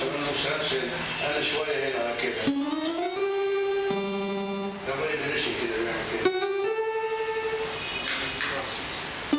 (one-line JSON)
{"title": "Orgue électrique au marché de Bab el-Louk", "date": "2010-02-10 11:56:00", "description": "Monsieur Youssef, accordeur de piano dont la boutique est située au premier étage du marché de Bab el-Louk au Caire essaie pour nous son orgue électrique.", "latitude": "30.04", "longitude": "31.24", "altitude": "28", "timezone": "Africa/Cairo"}